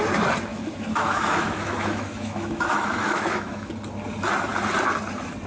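Rake dragging through wet concrete, a wet scraping stroke about every second and a half, four strokes in all, over a faint steady low hum.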